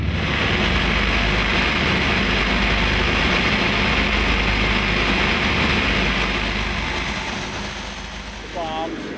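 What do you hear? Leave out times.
North American B-25 Mitchell's twin Wright R-2600 radial engines running at high power as the bomber lifts off and climbs past.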